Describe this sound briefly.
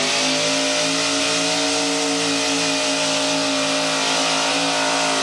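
Modified pickup pull truck's engine run at full throttle while it drags a weight sled.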